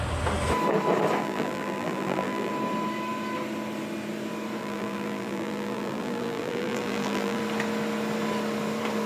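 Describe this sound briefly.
Crawler bulldozer's diesel engine running with a deep steady rumble.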